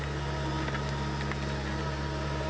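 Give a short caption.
The Kubota engine of an Avant compact loader runs steadily under hydraulic load while its ripper tears out a tree stump.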